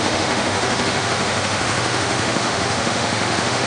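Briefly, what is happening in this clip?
Chevy 350 small-block V8 in a Farmall H tractor running roughly through its upright exhaust stacks, as air-fuel and timing adjustments are made; the owner takes the rough running for burnt valves.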